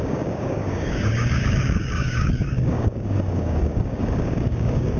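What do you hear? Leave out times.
Engine of a Suzuki rear-wheel-drive slalom car driven hard through the course, its revs rising and falling between the gates.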